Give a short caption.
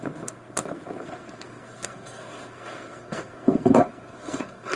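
Hand-held rubber brayer rolled back and forth over a journal page, transferring its leftover acrylic paint.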